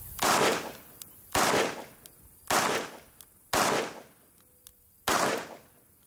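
A six-shot revolver being fired one-handed, five shots at about one a second, each shot ringing out briefly after the bang.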